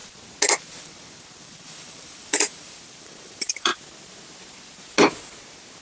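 Five faint, sharp computer mouse clicks spaced one to two seconds apart over near silence, the loudest near the end, made while starting a screen share and a slideshow.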